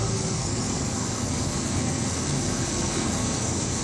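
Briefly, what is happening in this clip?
Steady, loud city background noise: a constant rumble with a low hum running through it, typical of traffic and machinery.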